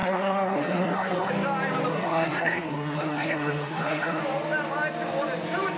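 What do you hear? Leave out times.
Several sport compact race cars running laps on a dirt oval: a steady, continuous engine drone from the pack, with a voice talking over it.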